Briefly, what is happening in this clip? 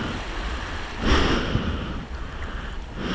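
Shallow whitewater washing and sloshing close to the microphone in repeated surges, with wind buffeting the mic.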